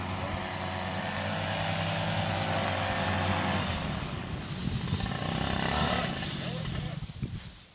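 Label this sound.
paramotor engine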